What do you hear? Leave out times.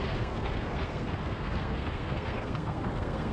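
Loud, steady wind rush on the microphone of a GoPro on a motorcycle riding at highway speed, with the bike's engine and tyre noise under it.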